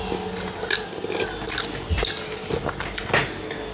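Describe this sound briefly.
A person chewing a mouthful of macaroni with fried pork close to the microphone.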